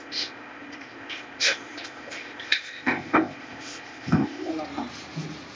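Metal parts of a drill press spindle assembly clinking and knocking as they are fitted by hand, with a few sharp clinks about one and a half, two and a half and three seconds in, over a steady low hum.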